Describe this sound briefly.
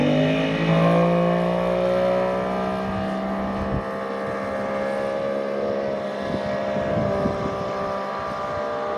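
Duck boat outboard motor running and revving.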